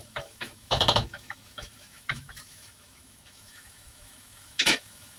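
Wooden spatula scraping and knocking against a wok while stirring a tomato mixture, with a rattling run of knocks about half a second in. A single sharp clank about four and a half seconds in, then a short duller knock as a glass lid is brought over the wok.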